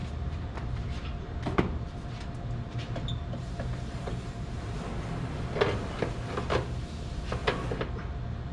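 Sheet-metal front panel of an LG 36,000 BTU air conditioner's outdoor unit knocking and scraping against the casing as it is fitted back into place, with a few clanks about one and a half seconds in and several more between five and a half and seven and a half seconds in. A steady low hum runs underneath.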